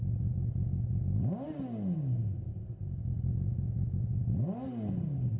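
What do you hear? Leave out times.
Honda CB1000R's inline-four engine running through a Lextek GP8C carbon aftermarket silencer.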